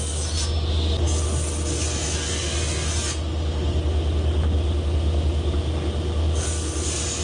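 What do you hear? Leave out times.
Sliding table saw running and cutting through an 18 mm radiata pine laminated panel: a steady low hum under a continuous hiss of the blade in the wood. The high hiss thins out briefly a few times.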